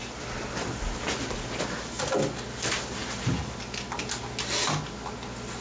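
A mobile phone being handled and its keys pressed: a scattering of small irregular clicks and soft knocks, the loudest about two seconds in, over a faint steady hum.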